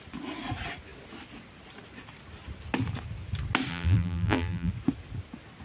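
Rubber boots being handled and pulled on: low thuds and rubbing, with several sharp knocks between about two and a half and four and a half seconds in.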